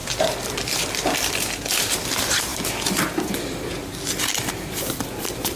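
Pokémon trading cards being handled by hand: faint, irregular rustling and light crinkling with small clicks of cards sliding and tapping together.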